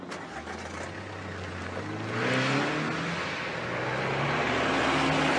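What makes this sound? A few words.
car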